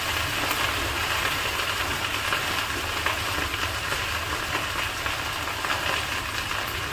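Chopped okra frying in oil in a metal kadhai: a steady sizzle with a few small crackles as the okra browns.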